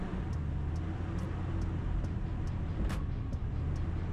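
Mitsubishi Montero driving slowly on an off-road trail: a steady low engine hum, a light ticking about twice a second, and a sharp clack about three seconds in.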